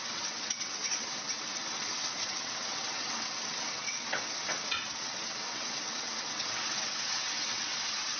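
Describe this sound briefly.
Onions, tomatoes and potatoes sizzling in oil in a nonstick wok as they are stirred with a spatula, with scattered clicks and scrapes of the spatula against the pan. The ginger-garlic paste just added is being fried until its raw smell goes.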